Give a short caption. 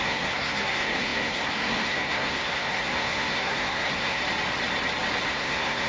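Band sawmill running, its blade sawing lengthwise through a teak log: a steady machine whine with sawing noise.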